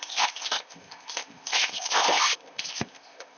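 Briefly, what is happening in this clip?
A cardboard hobby box of baseball cards being opened and its foil-wrapped packs pulled out: a run of short crinkles and rustles.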